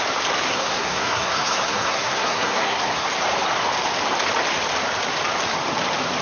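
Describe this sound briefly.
Heavy rain pouring down steadily in a thunderstorm.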